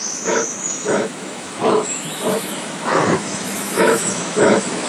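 A bear grunting rhythmically: about seven short, breathy grunts, a little under a second apart.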